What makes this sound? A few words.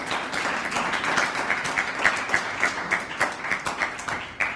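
applause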